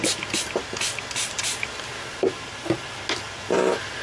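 Hand spray bottle spritzing clean water onto palette paper: a quick series of short hissing sprays through the first two seconds. A sharp tap about two and a half seconds in, the loudest moment, and a lighter click shortly after.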